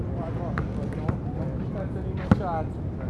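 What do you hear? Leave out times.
A basketball bouncing on an outdoor asphalt court.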